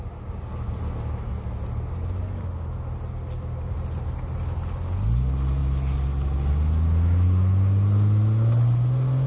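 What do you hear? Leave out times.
Jeep Grand Cherokee ZJ engine heard from inside the cabin under hard acceleration.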